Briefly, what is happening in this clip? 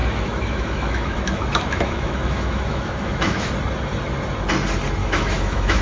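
A few short splashes and clicks of water in a shallow plastic tub as a snapping turtle shifts about, over a steady low background rumble.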